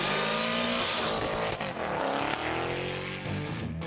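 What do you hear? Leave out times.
Police car drifting.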